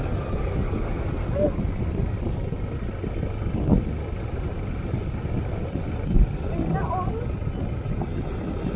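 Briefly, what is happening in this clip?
Motor scooter's engine running steadily at road speed, with wind noise on the microphone.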